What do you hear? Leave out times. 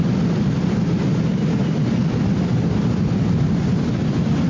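A loud, steady low rumble of wildfire field audio.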